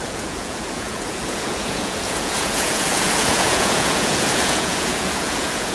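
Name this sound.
waves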